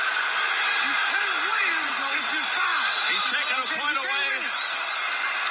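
Men's voices talking over the steady noise of an arena crowd at a televised boxing match.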